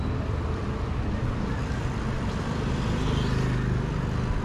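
Wind rushing over the microphone of a camera on a moving bicycle, a steady low rumble. About three seconds in, a motor vehicle's engine hum swells for about a second.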